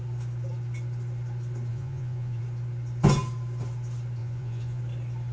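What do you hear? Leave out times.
K40 laser cutter running with a steady low hum, broken by a few sharp knocks.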